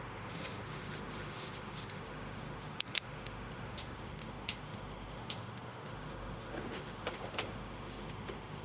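Scattered small snaps and rustles as leaves and thorns are stripped from white rose stems, with two sharper clicks about three seconds in, over a steady hum.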